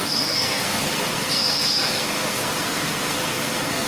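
Forest ambience: a steady hiss with two short, high trilling chirps, one at the start and one about one and a half seconds in.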